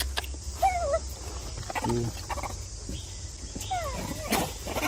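Young macaques calling faintly: a short wavering squeak about a second in, a brief low grunt-like call at about two seconds, and a falling squeal near four seconds, with a few light clicks.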